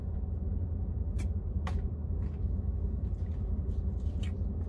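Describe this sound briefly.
Steady low rumble of a parked semi-truck idling, heard inside the cab, with scattered small clicks and crinkles of a plastic fork, its wrapper and a clear plastic salad container.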